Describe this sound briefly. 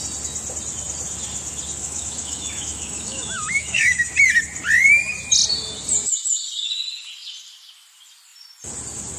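Male Eurasian blackbird singing.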